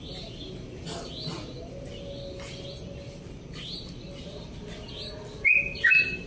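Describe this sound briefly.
Yellow-vented bulbul (trucukan) singing two short runs of quick, loud, repeated chirping notes.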